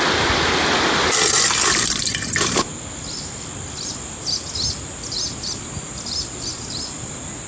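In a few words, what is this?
stream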